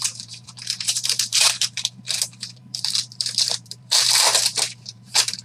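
Plastic wrapping on a trading card crinkling and tearing as hands unwrap it, in a run of irregular rustles with the loudest burst about four seconds in. A faint steady low hum lies underneath.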